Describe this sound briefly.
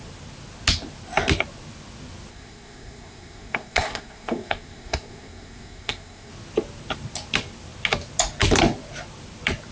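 Typing on a compact mechanical keyboard: keystrokes in irregular bursts with short pauses between them, each key giving a deep, thocky popping click.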